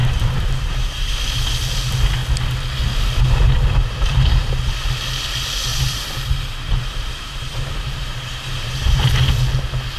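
Wind buffeting the microphone in an uneven low rumble, over the hiss and wash of rough waves breaking against a seawall and spraying over it.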